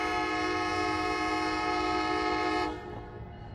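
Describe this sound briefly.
Amtrak locomotive horn sounding a chord of several notes in the pattern long, long, short, long, the standard signal for a grade crossing. Under the horn, the rumble of the approaching train grows steadily louder.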